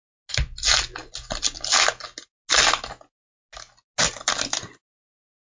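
Foil trading-card pack wrapper being torn open and crinkled by hand, in about four short crackling bursts.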